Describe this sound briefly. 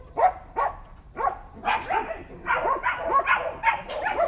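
Dog sounds.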